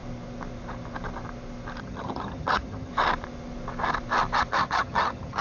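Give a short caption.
Twist drill bit in a 3D-printed PLA hand pump drill scratching against wood as the handle is pumped: a few scratchy strokes.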